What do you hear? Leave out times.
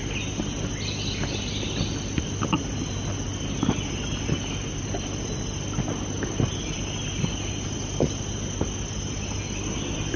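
Rainforest insects droning steadily in several high-pitched layers.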